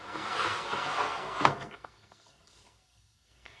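Sliding basket drawer of a pull-out under-sink organizer being pushed back in: a sliding noise for about a second and a half, ending in a knock as it reaches its stop.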